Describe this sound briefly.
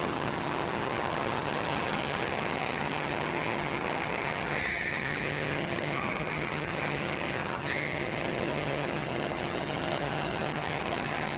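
Engines of several go-karts racing around an indoor track: a dense, steady running noise inside the hall.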